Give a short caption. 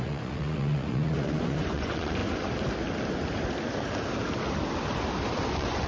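Sea waves breaking and foamy surf washing up a sandy beach, a steady rushing wash, with wind buffeting the microphone.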